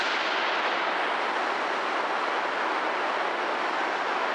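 Passenger train carriage moving slowly past at close range: a steady rushing rumble with no distinct wheel clicks.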